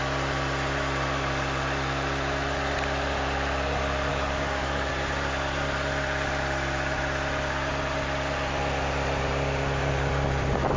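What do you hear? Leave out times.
Honda CBR600RR's inline-four engine idling steadily.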